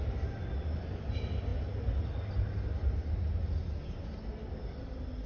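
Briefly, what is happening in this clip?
Steady low rumble under a dense background din.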